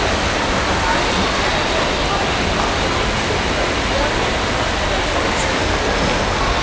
standing on the 2nd floor, watching the water fountains in the basement. ZoomH4 + OKM binaural mics